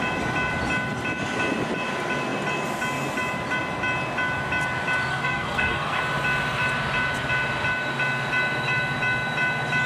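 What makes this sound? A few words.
crossing bell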